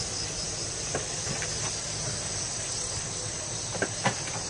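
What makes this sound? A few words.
insects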